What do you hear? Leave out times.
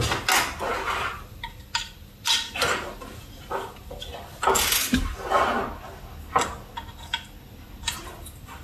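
Scattered clicks, knocks and rustling as an opened hard drive is handled and its SATA power and data cable connectors are pushed in.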